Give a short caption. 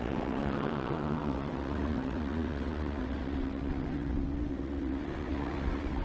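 Ocean surf washing against the rocks of a jetty, with wind buffeting the microphone and a steady engine drone underneath.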